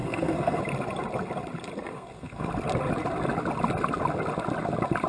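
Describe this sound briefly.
Scuba regulator exhaust bubbles, heard close on an underwater camera.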